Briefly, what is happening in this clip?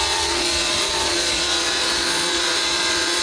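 Electric dog grooming clippers running steadily, with their pitch dipping slightly now and then as the blade works through the coat.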